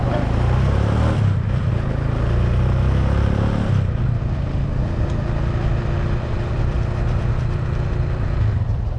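Motorcycle engine running with a steady low rumble, a hissy noise over it dropping away about four seconds in.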